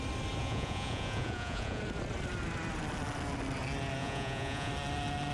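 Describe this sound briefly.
IAME X30 125cc two-stroke kart engine running at race pace.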